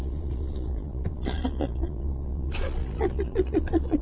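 Steady low rumble of a car cabin, joined partway through by a quick run of short, falling pitched vocal sounds at about four or five a second.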